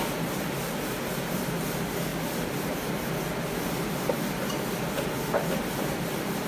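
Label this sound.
clicks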